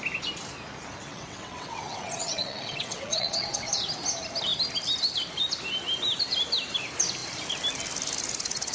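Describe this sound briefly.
Mixed chorus of small wild birds chirping and trilling over outdoor background noise, with a lower sliding call early in the chorus.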